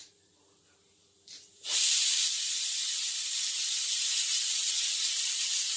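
Pressure cooker whistling: a loud steady hiss of steam that starts suddenly about one and a half seconds in, the sign that the jackfruit inside has cooked under pressure.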